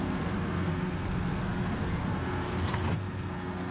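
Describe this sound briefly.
JCB Fastrac tractor engine running steadily. Its note changes abruptly a few times.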